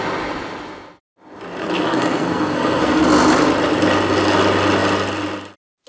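Drill press running as a bit and then a reamer cut an 8 mm oiler hole through a bronze bush. The sound cuts out briefly twice, about half a second in and near the end, and is loudest in the middle.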